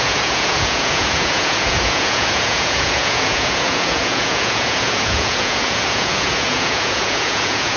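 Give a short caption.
A steady, even hiss with a few faint low thumps.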